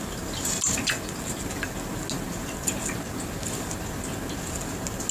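Cockatiel bathing in a shallow ceramic dish of water: a few faint, short splashes and drips, the loudest about half a second in, over a quiet room.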